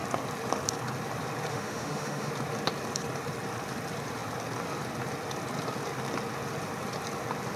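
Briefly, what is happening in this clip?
Steady rain falling, an even hiss with scattered sharper drop ticks.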